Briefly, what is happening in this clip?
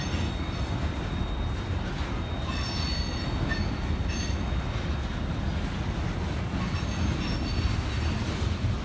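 Freight train of open-top hopper cars rolling past at close range.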